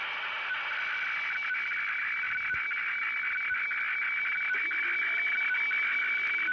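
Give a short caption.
Shortwave radiofax (WeFax) signal from Kyodo News heard through a Sony CRF-V21 receiver's speaker: a steady high whistle with a lower buzzing tone beneath, continuous over shortwave hiss. The two tones are the fax's white and black picture levels, the sound of a newspaper page being received and printed line by line.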